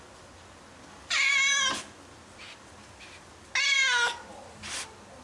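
Domestic cat meowing twice, two loud calls of about half a second each, some two and a half seconds apart, the second dropping in pitch at its end. These are calling meows at a gate, summoning the owners.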